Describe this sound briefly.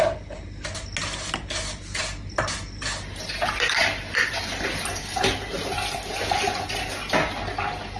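Metal spoon clinking and scraping against glass and ceramic dishes and a drinking glass while silken tofu, sago pearls and syrup are scooped out.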